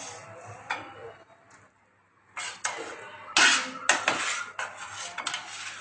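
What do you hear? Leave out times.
Metal serving spoon scraping and clinking in a steel kadai as curry is spooned out into a bowl. The clatters come irregularly.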